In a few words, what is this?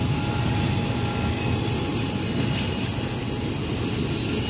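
freight train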